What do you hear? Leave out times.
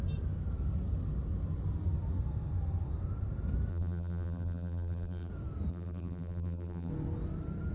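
A siren wailing.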